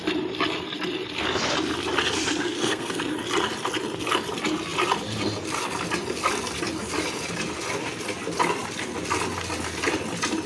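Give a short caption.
A cow being milked by hand: rhythmic squirts of milk from the teats hitting the milk in a pail.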